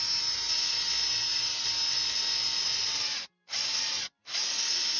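Cordless drill boring a hole into the end of an MDF block, running steadily with a high whine. The sound cuts out twice for a moment, about three and a half and about four and a half seconds in.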